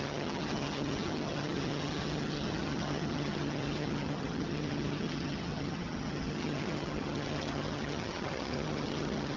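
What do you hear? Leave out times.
Loud, steady rush of whitewater rapids around a kayak.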